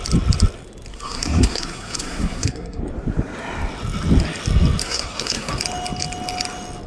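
A fishing reel being cranked to bring in a hooked fish, ticking in quick runs of clicks, with rustling and bumping from hands on the rod.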